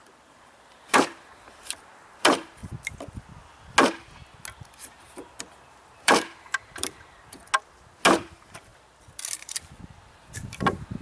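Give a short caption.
Cold Steel Bushman knife chopping into 2x2 lumber.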